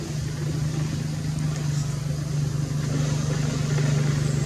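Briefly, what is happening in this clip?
A motor vehicle's engine humming steadily and growing gradually louder.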